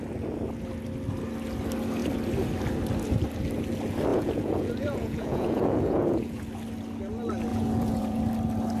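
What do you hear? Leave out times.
Steady drone of a boat engine running on the water, with wind and the wash of the sea, and a few brief voices about a third and half way through.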